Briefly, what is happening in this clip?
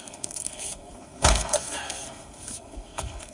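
Axe splitting ponderosa pine rounds: about six loud, sharp strikes at uneven intervals, with quieter knocks between them.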